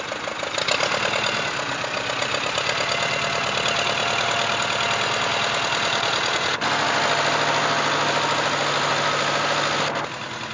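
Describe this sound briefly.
Farm tractor engine running as the loader tractor is driven.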